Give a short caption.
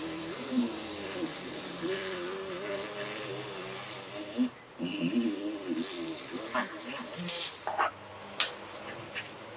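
A small electric drill runs with a fine bit, boring through the crimped metal pin of a two-pin fluorescent lamp's plastic base. It makes a thin buzz that wavers in pitch as the bit loads up.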